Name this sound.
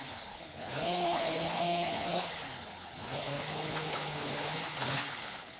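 chainsaw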